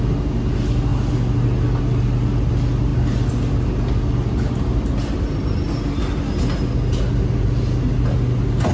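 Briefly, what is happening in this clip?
SMRT Kawasaki C751B metro train running, heard inside the carriage: a steady rumble with a low hum.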